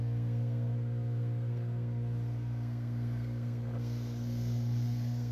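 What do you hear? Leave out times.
Motorboat engine running at a steady speed, a constant low hum.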